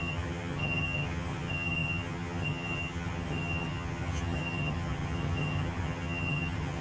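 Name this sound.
reversing alarm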